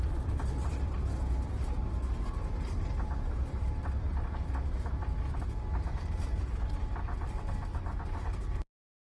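Steady, loud cabin rumble inside a Boeing 787-8 Dreamliner on the ground just after landing, from engine noise and the undercarriage rolling on the runway, with light rattling near the end. It cuts off suddenly shortly before the end.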